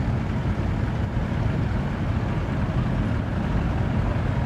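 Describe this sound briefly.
Engines of several vintage tractors running steadily as they drive past one after another in a procession.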